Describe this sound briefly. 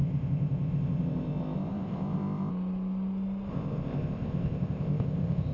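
Honda Gold Wing's flat-six engine running under way, its note rising and falling several times as the rider opens and closes the throttle through the curves, over a steady rush of wind and road noise.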